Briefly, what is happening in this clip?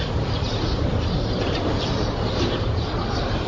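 Small birds chirping repeatedly in quick short notes over a steady low background hum.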